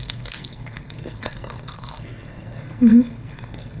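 Close-miked eating: a bite into a seaweed-wrapped sushi roll, then chewing with small wet mouth clicks. A short hummed "mm" about three seconds in is the loudest sound.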